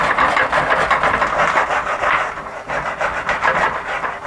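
Hand wire brush scrubbing softened paint off a sheet-steel panel in rapid back-and-forth scratching strokes. The paint has been soaked in a homemade brake fluid and acetone stripper and is not coming off easily.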